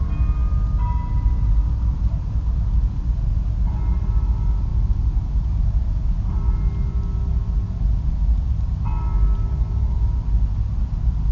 Streaming from a hedgerow in large intensively farmed fields near Halesworth, UK - Midnight clock chimes across the fields
At midnight much is quiet and it's possible to hear considerable distances. Here the clock chimes the change of day from the church in the nearby market town of Halesworth about 2km away.